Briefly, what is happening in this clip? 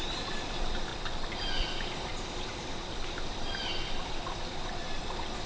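A small stream running steadily, with a continuous trickling and pouring rush of water.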